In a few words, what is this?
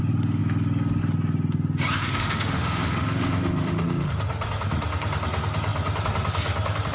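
motorcycle engine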